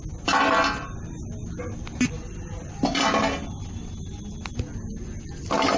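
Handfuls of small green chillies dropped into a perforated stainless-steel bowl, clattering against the metal in three short bursts about two and a half seconds apart.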